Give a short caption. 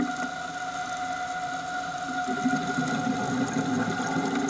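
Underwater ambience picked up by a camera in its housing: a steady whine under a hiss of water.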